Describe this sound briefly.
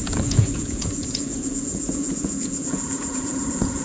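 Steady, high-pitched buzzing of insects.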